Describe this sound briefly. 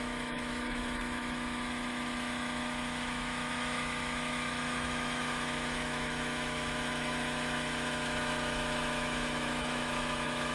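A small engine running steadily, a constant drone with a fixed low hum.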